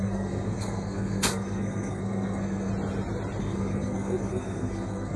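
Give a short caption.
A steady low machine hum over even background noise.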